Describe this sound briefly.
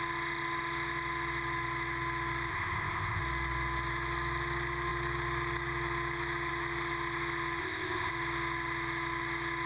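Radio-controlled helicopter's powertrain and rotor heard close up from on board, a loud steady whine that holds one pitch throughout.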